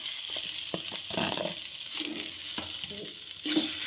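Steel spoon scraping and clinking against a plastic bowl and a black kadhai as coarsely ground cauliflower is pushed into hot ghee and spread around, with a steady high hiss of frying underneath.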